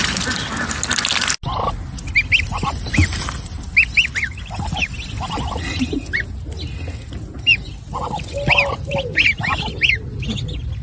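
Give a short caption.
Ducklings peeping in short, high calls around a Muscovy hen in the nest.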